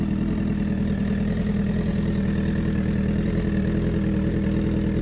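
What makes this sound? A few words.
motorcycle engine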